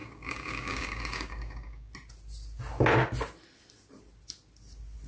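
Craft knife blade scraping along paper as it trims sticker and washi tape, followed about two and a half seconds in by a brief, loud rustling knock, then a few faint clicks as tweezers are handled.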